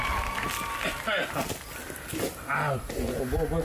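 A few short, scattered snatches of people's voices, quieter than the talk around them, over low knocks and rumble.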